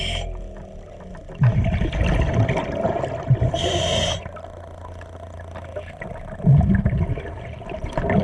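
A diver's regulator breathing underwater. A sharp hiss comes about every four and a half seconds, three times, each followed by a rumbling gush of exhaled bubbles, over a steady hum.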